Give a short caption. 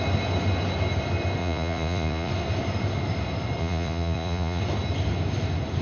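Two WDG4 diesel-electric locomotives in multiple pass close by, their two-stroke EMD 710 engines giving a deep, steady drone.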